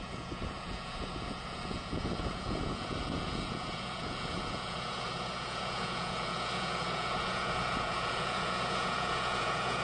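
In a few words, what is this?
tractor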